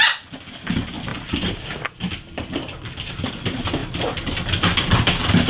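Puppies play-fighting: one short, loud, high-pitched bark right at the start, then quieter scuffling with a single sharp click about two seconds in.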